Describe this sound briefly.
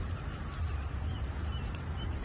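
Wind rumbling on the microphone.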